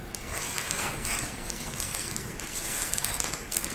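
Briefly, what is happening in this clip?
Plastic courier mailer bag crinkling and crackling in the hands as it is pulled open.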